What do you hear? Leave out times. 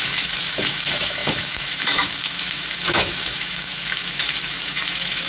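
Onion, potato, ginger and garlic sautéing in oil in a metal wok: a steady sizzle, with a wooden spoon stirring and tapping against the pan in short irregular clicks.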